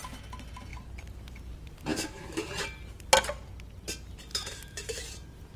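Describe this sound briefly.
Steel kitchen utensils being handled: a steel tumbler and pots clinking and knocking against each other and the counter, a string of irregular sharp clinks, some with a brief metallic ring.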